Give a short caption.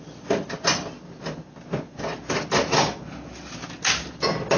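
Irregular metallic clicks, taps and rattles of steel mounting brackets and bolts being handled and fitted against a sheet-metal RF shield enclosure.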